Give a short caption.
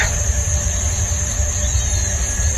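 Marsh ambience: a steady high-pitched insect drone with many short bird chirps scattered through it, over a low rumble.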